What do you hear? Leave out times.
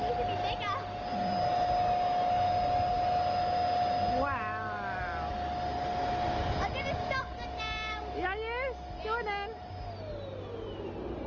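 ZURU electric party pump running with a steady whine as it blows up a batch of self-sealing Bunch O Balloons.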